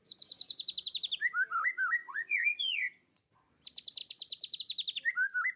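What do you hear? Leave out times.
White-rumped shama (murai batu) singing harsh rapid-fire bursts ('tembakan kasar'): phrases of fast rattling repeated notes, many ending in lower twisting whistled notes, with short pauses between them and several phrases repeated alike, as in an edited tutor recording.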